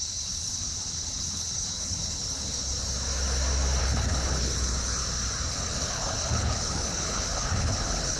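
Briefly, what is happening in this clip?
Road traffic passing now and then.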